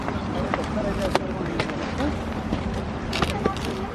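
Skis sliding and scraping over packed snow as a skier shuffles forward, with a steady low rumble and scattered sharp clicks, over faint chatter of people around.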